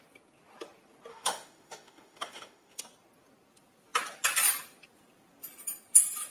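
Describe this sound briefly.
Irregular clinks and taps of tableware, dishes and cutlery set down and knocked together on a table, some ringing briefly.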